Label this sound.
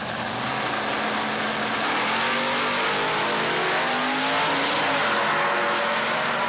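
race car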